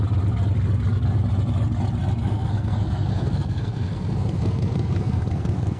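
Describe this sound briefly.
Large V-twin cruiser motorcycle engine running loudly and steadily with a deep, low beat.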